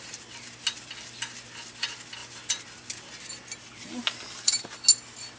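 Scattered light metal clicks and scrapes of a wrench working on a truck's front brake caliper slider bolt, growing busier toward the end and finishing in a sharp, ringing metal clink.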